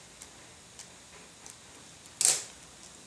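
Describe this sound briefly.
Light handling clicks and ticks as a marker pen is set down and a small plastic cord clip and bungee cord are picked up and fiddled with.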